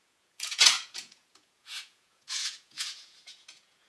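Two 3D-printed parts being pried off a 3D printer's build plate: a handful of short scraping snaps and rustles, the loudest about a second in.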